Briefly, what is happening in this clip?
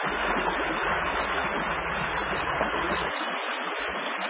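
Shallow stream water running steadily.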